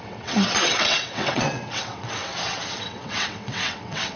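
Dry tamarind pod shells crackling and rustling as they are peeled off by hand. A dense burst of crackling comes about a second in, then several shorter scratchy rustles.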